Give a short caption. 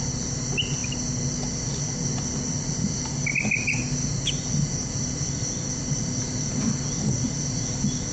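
Brahma chicks peeping.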